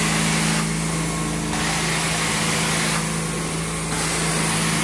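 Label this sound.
carpet cleaner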